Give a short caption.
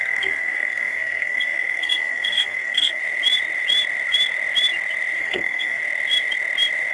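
Night chorus at a waterhole.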